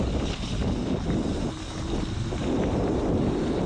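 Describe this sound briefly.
Wind buffeting the microphone.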